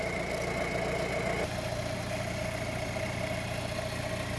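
UAZ off-roader's engine idling steadily. A faint high whine over it stops about one and a half seconds in, and the engine keeps running.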